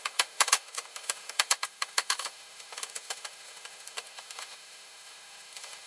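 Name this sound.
wire connectors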